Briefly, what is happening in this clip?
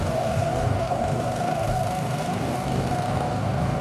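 Go-karts running laps on a track, their small engines droning steadily with a wavering pitch as they speed up and slow down.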